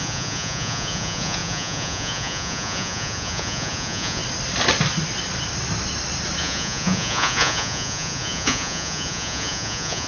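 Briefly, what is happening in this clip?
A steady high-pitched chorus of insects, with a fast, even pulsing chirp running beneath it. A few brief faint knocks come at scattered moments.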